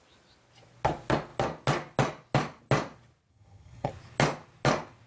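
Small wooden-handled mallet tapping on the edge of a small wooden box frame resting on a workbench. The taps are sharp and come in two runs, about seven quick ones, then a brief pause and four more.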